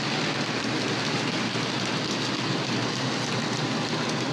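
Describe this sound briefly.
Hornby OO gauge model train, an A4 Mallard hauling teak coaches, running past on its track.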